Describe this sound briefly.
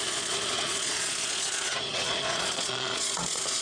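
Industrial wood planing machines running and cutting pine beams: a steady high whine over the rush of the spinning cutterheads.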